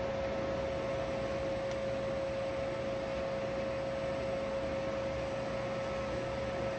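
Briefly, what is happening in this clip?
Steady hum and whir of running commercial boilers and their combustion blower fans.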